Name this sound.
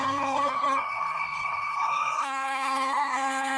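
fire engine siren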